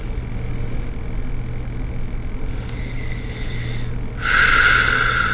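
A quiet room with a steady low hum, and near the end one breath of about a second from the woman sitting in the chair.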